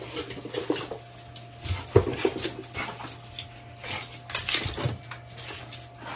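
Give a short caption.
Young Shiba Inu whining softly in a few short whines, with scattered light clicks from its claws and leash on the tile floor.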